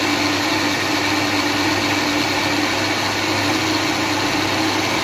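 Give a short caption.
Electric food processor running steadily, its blade grinding raw mutton mince with onion, tomato, garlic and spices into a thick kofta paste. A loud, even motor whir with a low hum under it.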